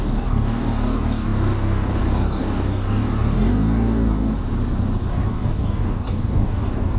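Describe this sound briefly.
Benelli TRK 502X's parallel-twin engine running as the motorcycle rides a winding uphill road, its pitch rising and falling several times as the throttle opens and closes.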